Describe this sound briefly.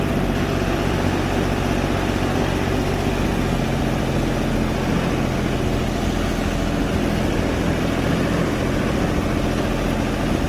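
UTB 445 tractor's diesel engine running steadily at a constant speed.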